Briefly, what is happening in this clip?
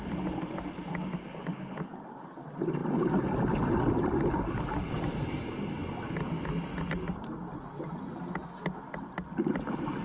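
Scuba diver breathing through a regulator underwater.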